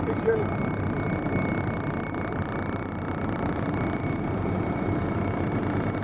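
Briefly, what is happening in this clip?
Steady machine noise with two constant high-pitched whines running through it, unchanging for the whole stretch.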